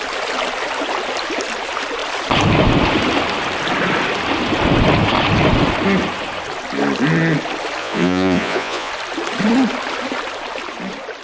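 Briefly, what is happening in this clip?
Hippos splashing through river water.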